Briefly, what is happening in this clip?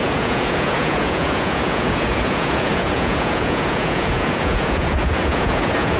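Indus River in flood: a steady rush of fast, muddy floodwater.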